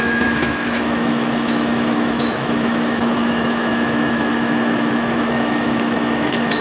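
A steady hum made of several held tones, with a few faint clicks.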